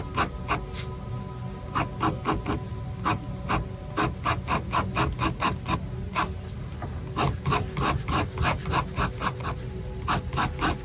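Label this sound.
pen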